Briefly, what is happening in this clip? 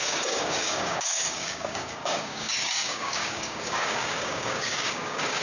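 Small metal hopper pans and their lids clattering and scraping as they are handled on a gas stove: a string of short scrapes and knocks.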